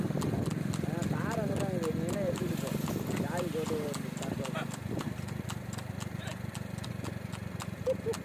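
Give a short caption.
Hooves of a Sindhi crossbred mare clip-clopping on asphalt as she trots pulling a two-wheeled cart, over a steady engine hum from the following vehicle.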